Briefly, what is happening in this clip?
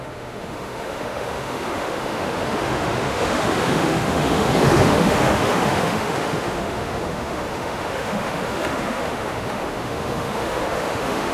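Artificial waves in a wave pool churning and breaking.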